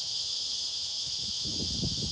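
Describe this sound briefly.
A steady, high-pitched chorus of insects.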